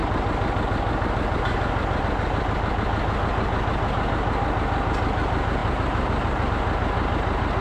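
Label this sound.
engine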